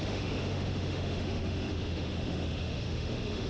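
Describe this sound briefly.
Twin-cylinder motorcycle engine running steadily at road speed, heard from a helmet-mounted camera with wind rushing over the microphone.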